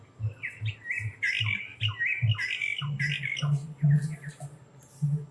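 A run of short, high, squeaky chirping calls from animals, loudest and most crowded in the middle. Under them a low, soft beat repeats about two and a half times a second.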